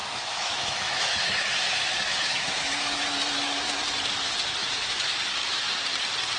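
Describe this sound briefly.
HO-scale model train running around a looped track, its wheels and motor giving a steady rolling hiss.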